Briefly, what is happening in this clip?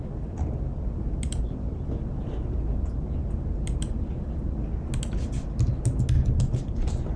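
Computer mouse clicks and keyboard key presses, scattered and irregular, over a low steady hum.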